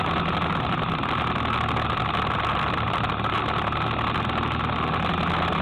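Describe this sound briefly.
Kymco Quannon 125 cc motorcycle engine under way.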